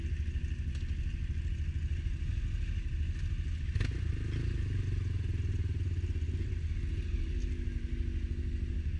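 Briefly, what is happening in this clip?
Motorcycle engine running at low speed among other motorcycles, its note shifting a little as the throttle changes, over a loud steady low rumble.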